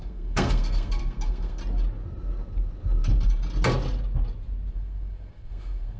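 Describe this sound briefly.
A 1955 Allis-Chalmers WD45 tractor being winched onto a trailer by a steel cable run through a pulley and pulled by a truck: a steady low rumble with several bursts of mechanical clanking and rattling from the cable, pulley and rolling tractor.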